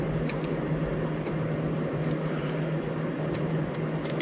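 Steady low hum of room noise with a few faint, sharp clicks as a small screwdriver and the parts of an M.2 SSD's PCIe adapter card are handled.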